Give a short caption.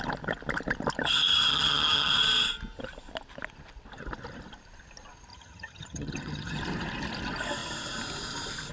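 A scuba diver breathing through an open-circuit regulator, heard underwater: about five short hissing inhalations through the demand valve, each with a faint whistle, alternating with longer gurgling rushes of exhaled bubbles.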